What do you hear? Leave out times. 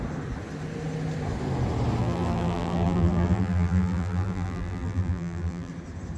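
Road traffic: several cars passing one after another, the noise swelling and fading with each pass.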